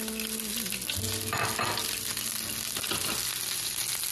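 Cold cooked rice sizzling in avocado oil in a hot frying pan. Two sharp knocks stand out about one and a half seconds in, with a weaker one later.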